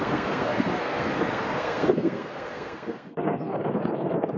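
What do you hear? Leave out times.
Wind buffeting the microphone over a continuous rushing, crackling noise of an icebreaker's hull crushing through sea ice.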